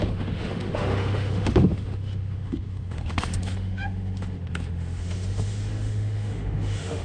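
Splashing of a hooked largemouth bass at the side of a plastic fishing kayak, then knocks and handling noises on the hull, with a louder thump about one and a half seconds in, over a steady low hum.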